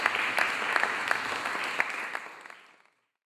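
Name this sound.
applause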